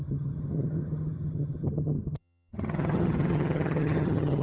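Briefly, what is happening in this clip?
Firefighting helicopter with a slung water bucket flying close overhead.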